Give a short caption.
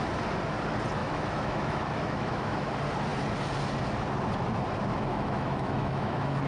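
Steady road and engine noise heard inside the cabin of a moving car.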